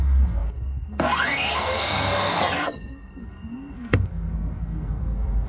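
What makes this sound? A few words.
circular saw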